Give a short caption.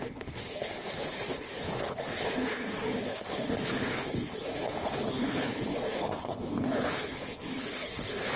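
Fingers scratching, rubbing and tapping on a cardboard box.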